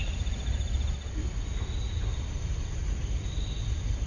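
Insects chirping in a steady high-pitched drone, with a low rumble underneath and a brief chirp at the very start.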